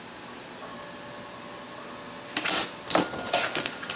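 Tarot cards being handled and shuffled in the hands: three short, crisp bursts of card noise about two and a half seconds in, the first the loudest, after a quiet start.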